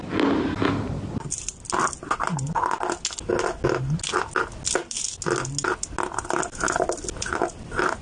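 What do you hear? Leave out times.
Chalk being bitten and chewed close to the microphone.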